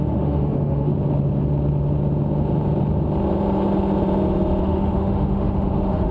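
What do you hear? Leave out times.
Electric motors and propellers of a multicopter drone heard from its onboard camera: a loud, steady buzzing hum whose pitch steps up and down a few times as the motor speeds change in flight.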